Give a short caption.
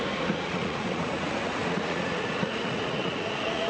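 Siemens Nexas electric suburban trains running through the station: a loud rumble of wheels on rail.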